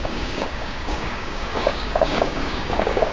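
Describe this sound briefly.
Footsteps on a concrete walkway, irregular and soft, under a steady low hum.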